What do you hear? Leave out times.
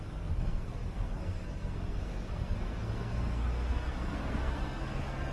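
A car driving on city streets: a steady low rumble of engine and tyres on the road.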